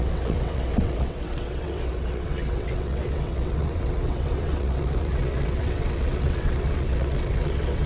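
A steady low mechanical drone, like a motor running, with a single sharp knock about half a second in.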